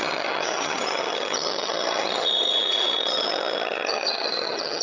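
Volleyball match play: shoes squeaking on the indoor court floor in many short, high squeaks, over a steady crowd murmur in a large hall, with a louder high squeal about two seconds in.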